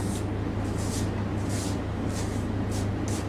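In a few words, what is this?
paper rubbing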